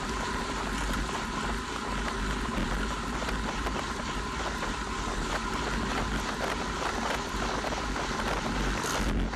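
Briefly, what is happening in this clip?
Steady rushing wind noise buffeting a bicycle-mounted microphone at about 45 km/h, with tyre and road noise from the bunch underneath.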